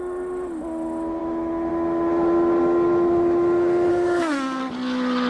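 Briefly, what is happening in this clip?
Yamaha FZS1000's inline-four through a Mivv GP aftermarket exhaust, accelerating hard past: the engine note climbs and drops back with each upshift.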